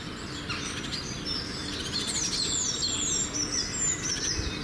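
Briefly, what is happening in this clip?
Wild songbirds singing.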